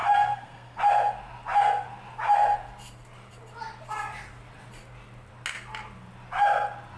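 A dog barking: a quick run of five barks about two-thirds of a second apart, then two more spaced out, with a low steady hum underneath.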